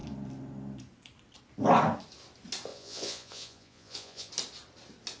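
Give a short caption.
Thai Bangkaew dogs, a mother and her puppy, play-fighting.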